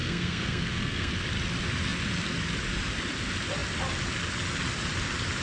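Wind blowing across the microphone, a steady low rush.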